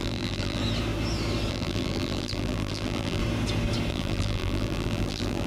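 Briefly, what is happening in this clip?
Small birds calling: thin high chirps and warbling glides.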